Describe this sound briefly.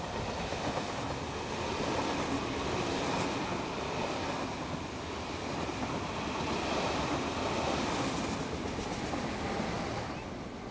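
Passenger train of double-deck coaches hauled by a Lok2000 electric locomotive passing at speed.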